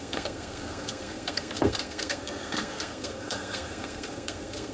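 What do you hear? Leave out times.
Light clicks and ticks of Wi-Fi antenna cable connectors being fitted by hand to a motherboard's rear I/O panel.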